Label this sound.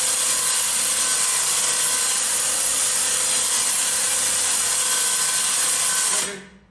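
electric winch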